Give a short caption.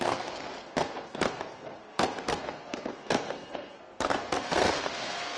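Fireworks display.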